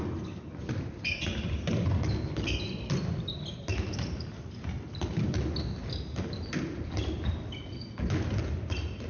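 Handball drill in a sports hall: a handball smacking into hands, bouncing on the wooden floor and thudding on shots, with sneakers squeaking on the floor between the hits. Irregular knocks follow one another, echoing in the large hall.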